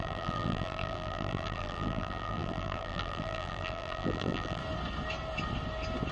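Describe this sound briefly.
Valmet 985 tractor's diesel engine working steadily under load as it pulls an offset disc harrow, a steady high whine over a low rumble, with faint ticks.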